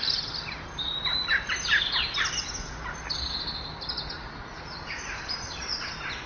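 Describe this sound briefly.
Small songbirds chirping and singing, many short high calls and trills overlapping throughout.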